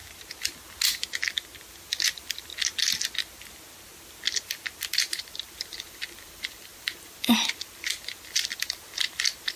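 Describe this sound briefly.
Mini 3x3 speed cube, lubricated with DNM-37, being turned quickly by hand: rapid, irregular plastic clicks and clacks as its layers turn.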